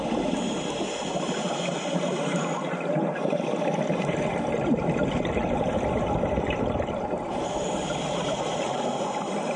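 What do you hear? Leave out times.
A scuba diver breathing through a regulator underwater.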